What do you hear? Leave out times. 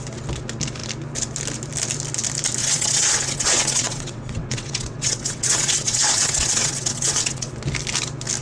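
Foil wrappers of Bowman's Best trading-card packs crinkling and tearing as packs are opened by hand, in irregular bursts of crackle. A steady low hum runs underneath.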